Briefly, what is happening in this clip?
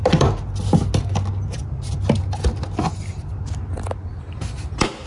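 Hands working on the air filter housing in an engine bay.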